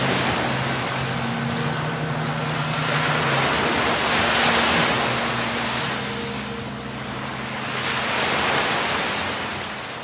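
Gentle surf washing up on a sandy beach, each wave swelling and ebbing about every four seconds, fading out near the end.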